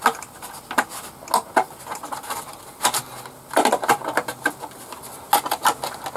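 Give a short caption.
Plastic body shell of an Arrma Granite Grom RC truck clicking and rattling as it is pressed and worked down onto the chassis by hand: an irregular run of sharp clicks and taps.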